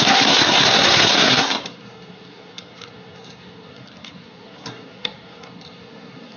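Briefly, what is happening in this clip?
Motor-driven cobbler's shoe-patcher leather sewing machine (a hand-crank stitcher now belt-driven by a small sewing machine motor) running fast as it stitches through two layers of veg-tan leather. It runs in three bursts.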